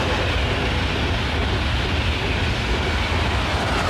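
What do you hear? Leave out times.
Frecciarossa high-speed electric train approaching and rushing past at speed, growing from faint to loud.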